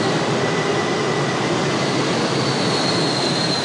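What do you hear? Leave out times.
Light modified pulling tractor's engines running loud.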